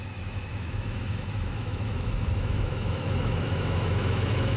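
Motorcycle engine running as it approaches, its steady hum growing louder throughout.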